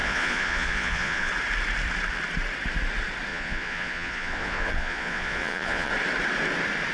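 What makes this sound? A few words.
ocean surf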